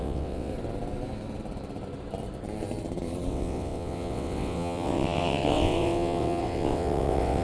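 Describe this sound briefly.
Yamaha F1ZR's two-stroke single-cylinder engine heard from the rider's seat, revving up and easing off repeatedly as the bike is ridden.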